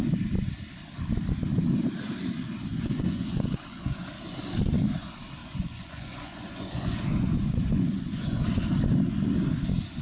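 Wind buffeting the microphone: an irregular low rumble that swells and drops every second or two, over a faint hiss.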